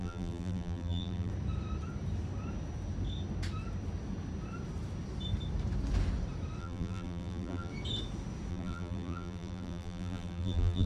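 R46 subway train heard from on board: a steady low rumble, with a faint steady high whine and scattered short, faint high-pitched chirps.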